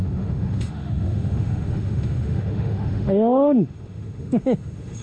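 Motorcycle engine idling with a steady low rumble. About three seconds in, a man's voice calls out once with a falling pitch, followed by a couple of short vocal sounds.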